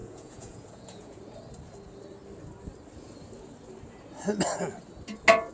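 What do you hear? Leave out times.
Domestic pigeons cooing softly.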